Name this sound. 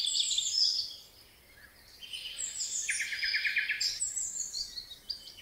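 songbird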